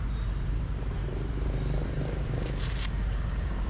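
Steady low rumble of city street traffic, with a brief scraping rustle about three seconds in.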